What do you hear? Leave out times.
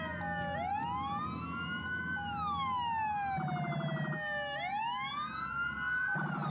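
Emergency vehicle sirens sounding together.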